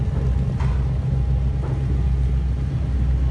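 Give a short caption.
Tugboat's engines running with a steady, loud low rumble while the tug works alongside a ship.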